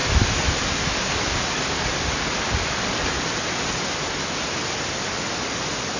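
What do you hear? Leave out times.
Wind blowing through swamp trees and foliage, a steady rustling hiss of leaves that slowly eases.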